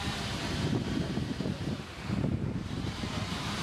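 Wind buffeting the microphone in irregular low gusts, over a steady background noise.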